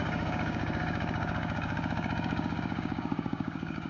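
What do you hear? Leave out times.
Single-cylinder Kubota diesel engine of a two-wheel walking tractor running steadily under load, with a fast, even chugging pulse as it hauls a loaded trailer through mud.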